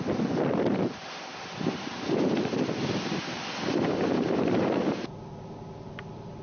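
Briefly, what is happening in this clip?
Plastic snow shovel scraping and pushing heavy wet snow across a concrete driveway, in three bouts of strokes.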